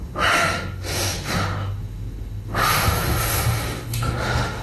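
A man breathing out heavily: a few breathy exhales, the last and longest from about three seconds in.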